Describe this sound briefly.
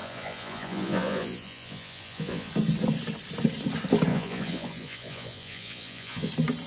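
Kitchen tap running into a stainless steel bowl while hands rub and turn pieces of parboiled beef trotter in the water, with irregular sloshing and knocking. The trotters are being rinsed after their first boil.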